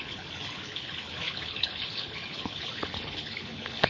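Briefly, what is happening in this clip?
Water trickling at a spring-fed pool, with poultry around.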